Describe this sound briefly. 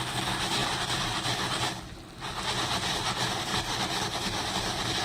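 Stiff-bristled hand brush scrubbing a looped-pile rug worked with a white powder cleaner, the bristles rasping on the pile. It comes in three bouts.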